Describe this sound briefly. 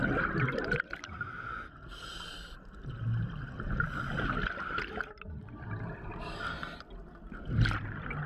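Scuba regulator breathing underwater.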